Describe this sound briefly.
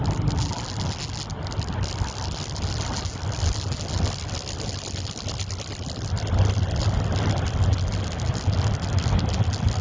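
1990 Mazda Miata's 1.6-litre four-cylinder engine, with aftermarket header, exhaust and cold air intake, running hard at track speed, heard from inside the cabin.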